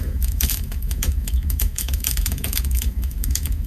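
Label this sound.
crackling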